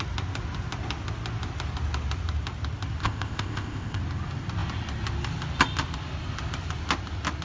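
Lá lốt-wrapped beef rolls grilling over a charcoal clay stove: frequent small crackles and pops from the coals and the leaves, with one sharper pop about five and a half seconds in, over a steady low rumble.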